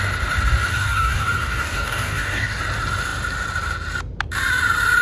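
Small electric drive motor and gearbox of a remote-control toy tractor whining steadily as it strains, stuck in sand with a heavy trailer behind it and its wheel digging in. The whine cuts out briefly about four seconds in, then starts again.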